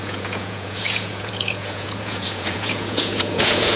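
A person chewing a mouthful of pasta, soft and faint, over a steady low hum, with a brief rustle near the end.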